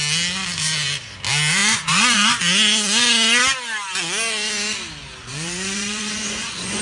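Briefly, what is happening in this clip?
Large-scale radio-controlled off-road cars driving on grass, their motors revving up and falling back again and again as they accelerate and slow, with rough tyre and ground noise underneath.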